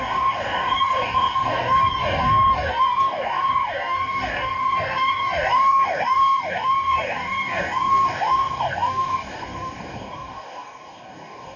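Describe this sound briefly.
Emergency vehicle sirens from passing ambulances and a fire truck.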